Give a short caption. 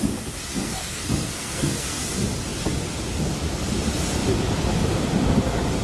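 Steam locomotive pulling past with its cylinder drain cocks open, a loud steady hiss of steam.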